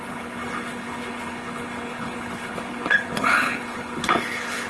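Two sharp clicks of small metal carburetor parts being handled and set down, one about three seconds in and one a little over four seconds in, over a steady low hum.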